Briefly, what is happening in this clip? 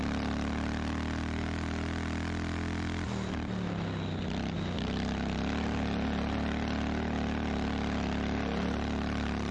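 Vintage garden tractor's small engine running under load as it drives across snow.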